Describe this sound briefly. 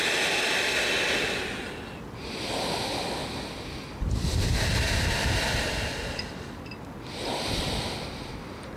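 A person's slow, deep, audible yogic breathing while holding a pose.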